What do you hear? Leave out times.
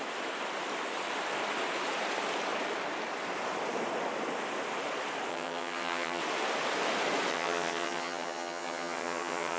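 Ocean surf.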